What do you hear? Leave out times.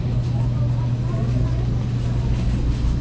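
Grocery store interior ambience: a steady low electrical hum throughout.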